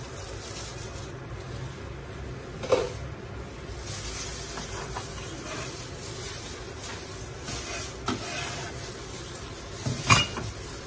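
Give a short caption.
Kitchen cooking sounds: a steady sizzling hiss while a utensil stirs and knocks against cookware several times.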